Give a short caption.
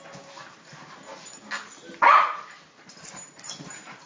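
Two dogs play-fighting on a leather couch.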